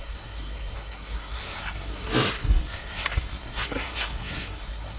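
Footsteps and rustling from someone walking with a handheld camera: a few scattered short steps, the strongest about two seconds in, over a steady low rumble.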